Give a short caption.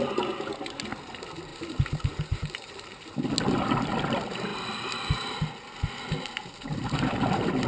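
Scuba regulator breathing underwater.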